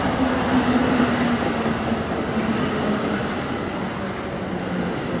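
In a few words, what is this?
train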